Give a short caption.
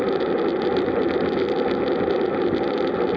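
Steady rush of wind on the microphone of a bicycle-mounted camera, mixed with tyre and road noise from road bikes riding in a group at around 35 to 39 km/h.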